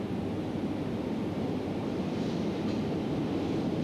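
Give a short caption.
A British Rail Class 33 diesel locomotive's engine running in a station.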